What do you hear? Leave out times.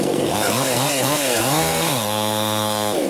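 Anbull 52cc two-stroke chainsaw revved up and down repeatedly with the chain brake engaged. The engine overpowers the brake and the chain keeps spinning: the brake is slipping, which the owner puts down to oil left on the brake from manufacture.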